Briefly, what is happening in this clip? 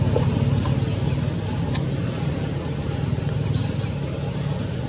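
Motor vehicle engines passing by. The engine noise swells and fades several times, and its pitch steps up and down.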